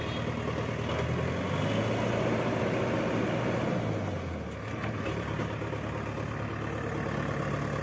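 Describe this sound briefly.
JCB 3DX backhoe loader's diesel engine running under hydraulic load as the front loader raises a bucket of debris and dumps it into a dump truck, the engine speed rising and falling several times.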